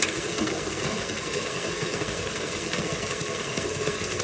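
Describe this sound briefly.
KitchenAid tilt-head stand mixer running steadily, its motor humming as it creams butter and sugar for cookie dough. A couple of light knocks come over it.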